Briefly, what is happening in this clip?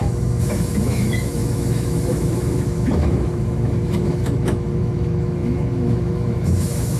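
City bus running, heard from inside the passenger cabin: a steady low rumble with a steady whine over it, and a few short knocks and rattles.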